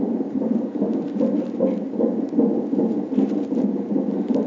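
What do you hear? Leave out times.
Fetal heartbeat played through a Corometrics fetal monitor's Doppler ultrasound speaker.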